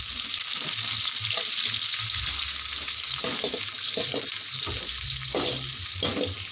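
Oil sizzling in a metal wok as aromatics and dried tiny shrimp are stir-fried, with a metal spatula scraping and clinking against the pan at irregular moments.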